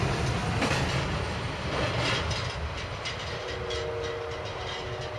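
Double-stack intermodal freight train rolling past: wheels clicking over rail joints and the cars rumbling, fading as the tail end goes by. From about three and a half seconds in, a train horn chord sounds in the distance for under two seconds.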